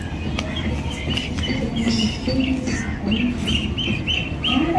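A bird chirping faintly in the background, ending in a run of six short, evenly spaced chirps over a low steady hum.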